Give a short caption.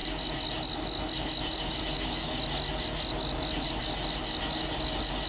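Night insects, crickets among them, calling steadily in a dense chorus.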